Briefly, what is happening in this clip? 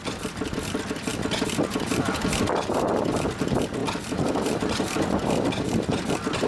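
Vintage stationary engines running, their exhaust beating in a regular rhythm.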